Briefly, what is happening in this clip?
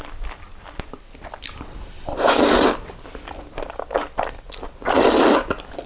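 Close-miked eating of jjajangmyeon noodles in black bean sauce.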